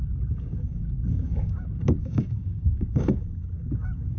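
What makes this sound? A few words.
bird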